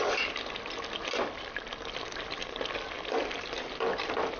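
Fish head sizzling as it fries in spiced masala in a pot, at the kosha stage of slow browning. A metal spatula scrapes against the pot about five times as it is stirred.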